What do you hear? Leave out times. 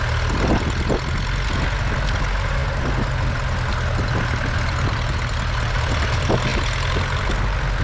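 Engine of a grey Ferguson TE20 tractor running steadily under load as it pulls a mounted plough through the field.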